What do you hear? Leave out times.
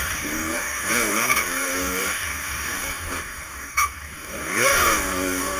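Motocross dirt bike engine revving up and down over and over as it is ridden hard around a dirt track.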